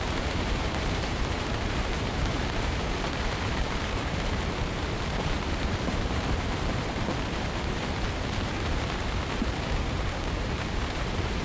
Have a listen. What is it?
Soundscapes > Nature
24h ambiance pt-04 - 2025 04 16 03h00 - 06H00 Gergueil Greenhouse
April, weather, raining, Rural, green-house, windless, early-morning, country-side, MS, rain-shower, Zoom-H2N, Night, over-night, H2N, Gergueil, Bourgogne-Franche-Comte, 2025, plastic, France, field-recording, Mid-side, 21410, rain, Cote-dor